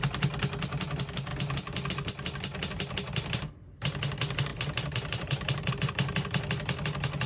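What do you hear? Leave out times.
Rapid typing on a 1958 Royal Speed King manual portable typewriter: a fast, even clatter of keystrokes and typebars striking the platen, in three runs broken by two short pauses.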